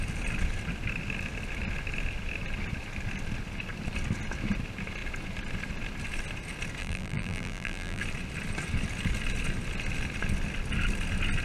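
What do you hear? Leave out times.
Mountain bike rolling down a rough dirt road, with a steady rumble of tyres on gravel and the bike rattling over the bumps.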